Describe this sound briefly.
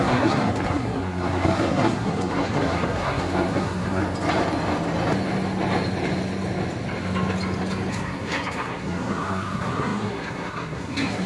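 Diesel engines of heavy earthmoving machines, a Cat crawler bulldozer and a Cat wheeled soil compactor, running under load, their pitch rising and falling as the machines work.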